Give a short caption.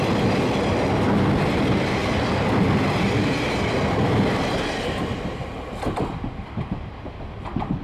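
Four-car KiHa 40-series diesel multiple unit: first a low, steady diesel engine drone as it approaches.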